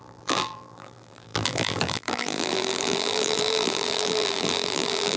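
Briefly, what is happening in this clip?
Clatter and two sharp metallic clinks as a muffin tin is handled and set down.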